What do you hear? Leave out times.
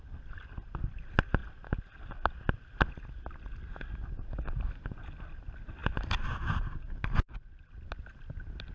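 Seawater sloshing and splashing around a camera held at the surface by a snorkeler, with irregular sharp splashes and knocks.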